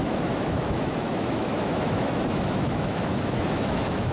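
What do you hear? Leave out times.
Gale-force wind blowing through woodland trees and buffeting the microphone: a loud, steady rush of noise.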